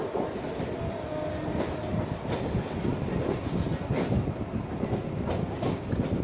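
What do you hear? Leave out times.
Mumbai suburban local (EMU) train running at speed, heard from the open doorway of a moving coach: a steady loud rumble of wheels on rails.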